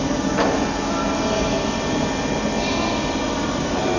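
Steady workshop background hum and hiss, with a sharp knock at the start, two fainter taps within the next second and a half, and another click near the end.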